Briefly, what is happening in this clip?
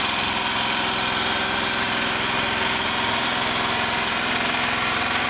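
A boat's engine running steadily while under way, a constant drone of several steady tones with no change in speed or pitch.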